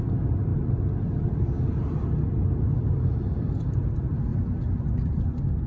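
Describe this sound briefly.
Steady low rumble of a car's tyres and engine at cruising speed, heard from inside the cabin.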